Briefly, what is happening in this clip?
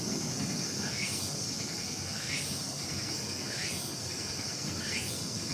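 Steady high-pitched insect drone.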